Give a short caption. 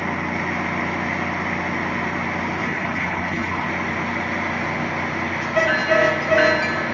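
Diesel locomotive of a MARC commuter train running with a steady low engine hum as the train moves slowly past.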